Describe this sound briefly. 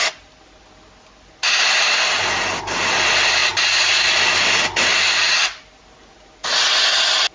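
Airbrush spraying paint in repeated bursts, the hiss starting and stopping sharply as the trigger is worked.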